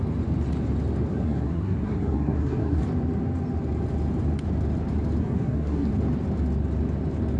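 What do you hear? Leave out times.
Bus engine and road noise heard from inside the bus as it drives: a steady low drone with no breaks.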